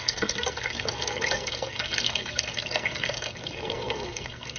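Ginger beer wort poured from a stainless steel pot through a fine mesh strainer into a plastic bucket: a faint, steady splashing of liquid with small drips, thinning to a trickle near the end as the pot empties.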